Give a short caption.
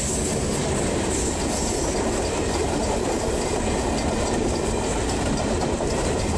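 CSX freight train passing at close range: steel wheels clattering over the rail joints in a steady rumble as tank cars, centerbeam lumber cars and open-top hoppers roll by, with a thin high wheel squeal running over it.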